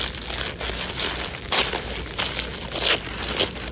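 Dark packaging wrap crinkling as it is gripped and handled, a run of irregular rustles and crackles. The loudest is a sharp crinkle a little under two seconds in.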